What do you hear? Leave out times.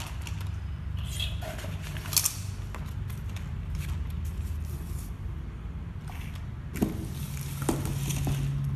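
Small toy-grade RC rock crawler running: a low hum from its electric motor and gears, with scattered sharp clicks and knocks.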